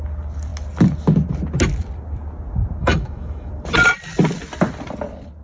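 A wooden stick striking a block of ice, a series of sharp knocks and cracks. The loudest blow, about three and a half seconds in, is an overhead swing that shatters the ice, followed by two smaller knocks.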